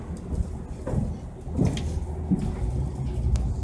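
Low road and engine rumble of a moving vehicle heard from inside its cabin, with a faint steady hum and a few short squeaks or rattles.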